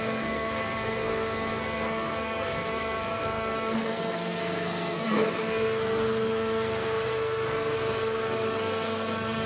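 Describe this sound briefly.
Hydraulic baling press for wood shavings running: a steady motor-and-pump whine that shifts in pitch several times as the ram cycles, with a few short knocks.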